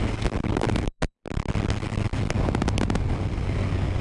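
Yamaha FJR1300 motorcycle running at road speed with wind noise on a windshield-mounted camera, overlaid by a run of sharp knocks and rattles and a brief dropout about a second in: the camera's magnet clip mount working loose from the windshield.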